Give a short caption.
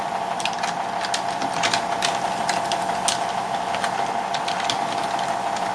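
Typing on a computer keyboard.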